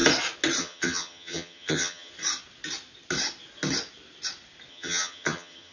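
A person breathing out in quick, even puffs through the mouth, a little over two a second, reacting to the burn of very hot and spicy instant noodles.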